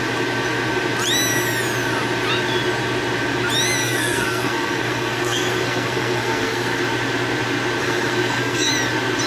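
Kittens mewing: about half a dozen short, high-pitched meows that rise and fall, the clearest about one and a half, three and a half and eight and a half seconds in, over a steady low hum.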